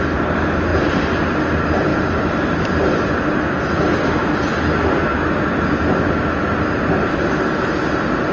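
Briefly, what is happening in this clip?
Steady machinery hum with a faint high tone.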